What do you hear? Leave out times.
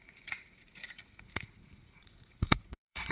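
Downhill mountain bike rattling down a rocky dirt trail: scattered clicks and knocks from the tyres and bike over rocks and roots, with two heavy thumps a little before the sound cuts out briefly.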